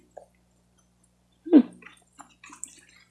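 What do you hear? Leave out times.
A person biting and chewing crisp raw lettuce leaves close to a clip-on microphone: crunching in bursts of bites and chews, with quieter stretches between.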